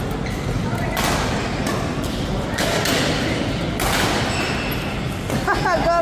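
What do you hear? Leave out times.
Badminton rackets striking a shuttlecock in a rally.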